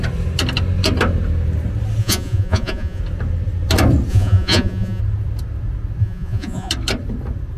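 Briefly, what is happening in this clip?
Small open-end wrench clinking against a bolt head and the metal Rotopax mount as a bolt is turned down: irregular sharp metallic clicks.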